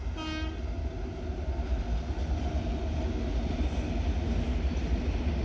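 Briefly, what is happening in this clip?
Indian Railways express train approaching and passing at speed.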